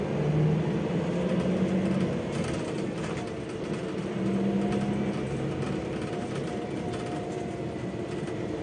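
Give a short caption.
Scania DC13 six-cylinder diesel in a Scania K360IB bus running steadily at idle.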